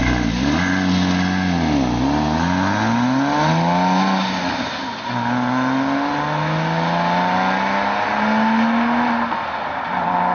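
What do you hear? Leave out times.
Porsche Boxster S 3.4-litre flat-six engine and exhaust.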